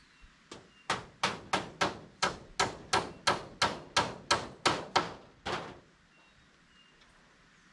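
Hammer blows on metal roof cladding, each strike ringing briefly: a steady run of about sixteen strikes, roughly three a second, starting about a second in and stopping near six seconds, as the sheet is nailed down to the timber frame.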